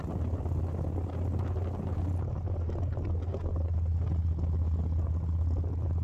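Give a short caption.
Motorcycle engine running steadily at cruising speed with wind rushing past, heard from on the bike behind its fairing: a constant low drone under an even rush of air.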